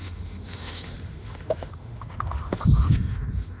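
Radish leaves rustling and crinkling as they are handled, sounding almost like plastic: scattered short crackles, then a louder, duller burst of rustling about three seconds in.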